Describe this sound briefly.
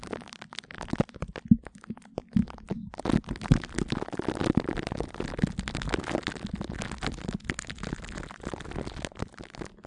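Glue stick rubbed and dabbed directly on a plastic-wrapped microphone grille.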